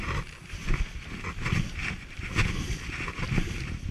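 Wooden dog sled running over snow behind a husky team: runners hissing on the snow, with irregular knocks and rattles as the sled bumps along and wind buffeting the microphone.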